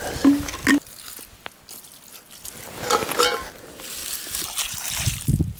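Water poured from a bottle onto a campfire's smouldering embers to douse them, trickling and splashing, with a few short sharp knocks about one and three seconds in. Low scuffing sounds follow near the end.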